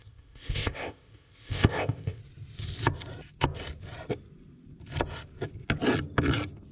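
A kitchen knife chopping onion and green bell pepper on a plastic cutting board: a run of short, sharp knife strokes at uneven spacing, with some scraping of the blade across the board.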